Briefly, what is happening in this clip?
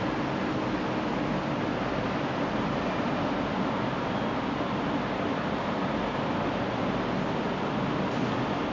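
Steady, even background whoosh with a faint low hum, like a fan running.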